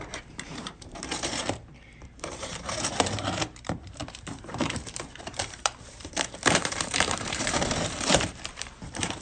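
Crinkling and rustling of a plastic-wrapped cardboard shipping box being handled and opened, with scattered small knocks and scrapes. A longer stretch of rustling and tearing comes about seven seconds in.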